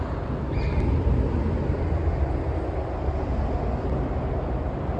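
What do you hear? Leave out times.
Outdoor street ambience: a steady low rumble with no speech.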